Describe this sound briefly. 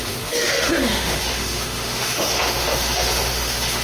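Aquarium water bubbling and trickling from the tank's filter and air stream over a steady low hum.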